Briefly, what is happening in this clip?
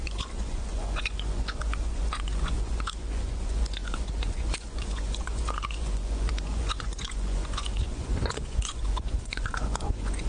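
Continuous close-up crunching and chewing sounds, made of dense irregular crackles and clicks over a steady low hum.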